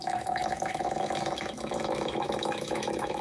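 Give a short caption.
A stream of water poured from a mug into a tall drinking glass over a tea bag, splashing steadily into the glass.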